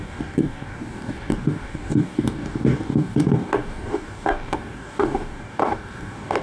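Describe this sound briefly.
Plastic toy figurines being handled and set down on a table: a string of light, irregular taps and clicks.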